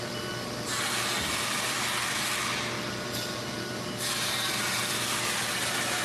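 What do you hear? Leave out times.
High-pressure washer spraying a semi truck in a wash bay.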